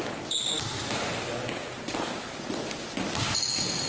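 Gym noise during a basketball game: a basketball bouncing and thudding on the wooden court, with players' voices echoing in the hall. Two brief high squeaks, about half a second in and again near the end.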